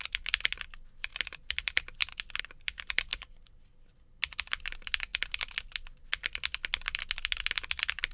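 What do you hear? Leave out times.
Fast, continuous typing on a Monsgeek M2 mechanical keyboard with lubed Akko Snow Blue Gray linear switches on a polycarbonate plate, built without PE foam or case foam. Dense key clicks broken by a few brief pauses.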